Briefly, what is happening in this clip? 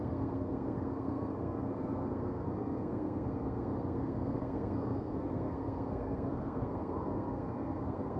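Steady city ambience: an even, low rumble of distant traffic and urban machinery with a constant hum underneath and no distinct events standing out.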